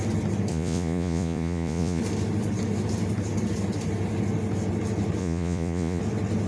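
Car engine idling: a steady low hum, with a short rustle near the end.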